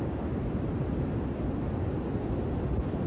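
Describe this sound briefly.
Ocean surf breaking on the beach, a steady rushing noise, with wind buffeting the microphone.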